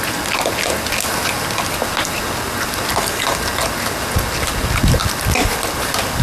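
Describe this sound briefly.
A buck deer and a raccoon eating scattered grain, heard as irregular crunching and clicking of bites and nibbles.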